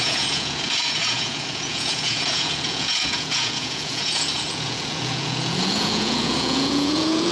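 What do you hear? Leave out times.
Diesel refuse truck engine running at idle with a steady low hum.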